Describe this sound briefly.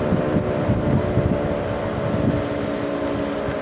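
Fire-station house siren sounding a steady, many-toned note during its test, slowly fading.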